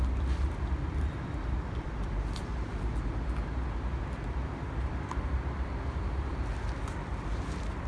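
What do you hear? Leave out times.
A border collie and a papillon gnawing calf shin bones: scattered, irregular crunches and clicks of teeth on bone, over a steady low rumble.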